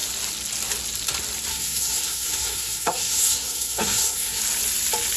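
Vermicelli noodles frying in butter with a steady sizzle as they are stirred and turned in a pan with a silicone spatula, which scrapes the pan briefly a few times.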